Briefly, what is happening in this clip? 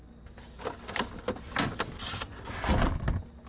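A refrigerator crisper drawer being pulled open and its contents handled, with knocks and rustling.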